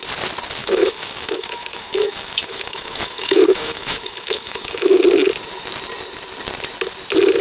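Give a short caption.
Cleaning the parts of a derusted Stanley No. 113 compass plane by hand.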